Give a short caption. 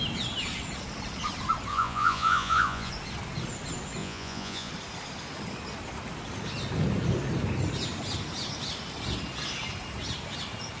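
Forest ambience of many birds chirping and calling.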